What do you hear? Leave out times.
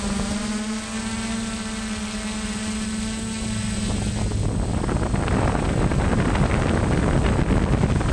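Radio-controlled model plane's motor and propeller running with a steady hum, heard from the onboard camera with wind rushing over the microphone.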